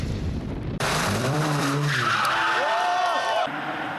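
Rally car on a wet tarmac track with wind rumbling on the microphone. After a sudden cut about a second in come rising and falling engine notes, with voices over them.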